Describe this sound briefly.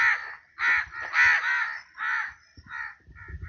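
Crows cawing.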